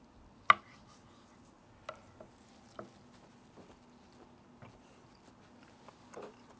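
One sharp knock about half a second in, a steak knife on a wooden cutting board, then a few faint clicks and soft chewing of steak over a faint steady hum.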